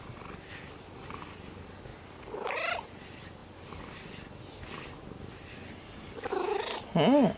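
Domestic cat purring as its face is brushed, a sign of contentment. A short rising chirp comes about two and a half seconds in, and a louder, short rising-and-falling call near the end.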